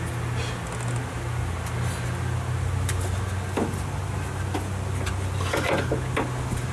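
Scattered light clicks and knocks from hands and tools working on the underside of a car: one about three and a half seconds in, then several more close together near the end, over a steady low hum.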